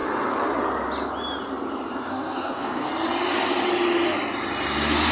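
Road traffic: a vehicle's engine drawing nearer along the road, getting louder toward the end, over a steady high-pitched whine.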